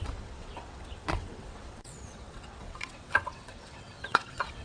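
Rural outdoor ambience: a few scattered light clicks and knocks over a low rumble, with faint high bird chirps about two seconds in and again near the end.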